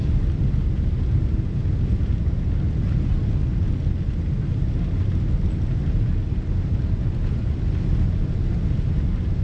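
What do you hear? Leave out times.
Cabin noise of a Boeing 777-200 on its takeoff roll: a steady, loud, deep rumble of the engines at takeoff power and the wheels on the runway.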